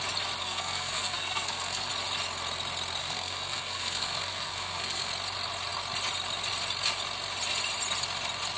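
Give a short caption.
Mahindra Yuvo diesel tractor engine running steadily under load, driving a 7-foot rotavator whose blades churn through hard, cloddy soil. The sound fades slowly as the tractor works away.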